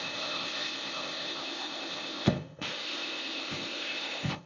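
Cordless drill driving screws through a rubber hinge strip into the lid of a gas bottle box: the motor runs steadily for about two and a half seconds and stops with a sharp knock as the screw seats. It then runs again for about two seconds and stops, starting once more at the very end.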